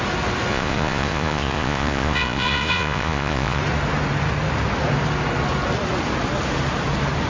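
Street traffic noise with a steady low rumble of engines, and a car horn sounding once, briefly, about two seconds in.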